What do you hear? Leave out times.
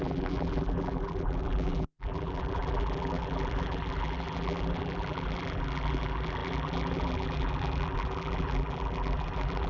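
Motorcycle engine running while riding along, with wind and road noise.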